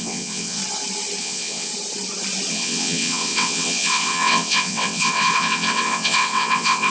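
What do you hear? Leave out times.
Fat melting and sizzling on a hot cast-iron griddle while a metal spoon scrapes and spreads it.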